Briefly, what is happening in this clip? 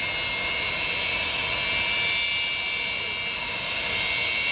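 The Antonov An-225 Mriya's six D-18T turbofan engines running on the ground as the aircraft taxis. The sound is a loud, steady jet whine, with several high-pitched tones held over a broad rush.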